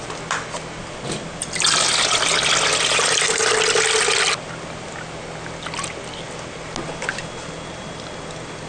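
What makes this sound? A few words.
egg frying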